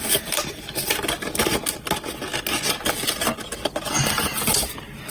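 Cardboard trading-card blaster box being handled and worked open: faint scraping and rustling with scattered small clicks and taps.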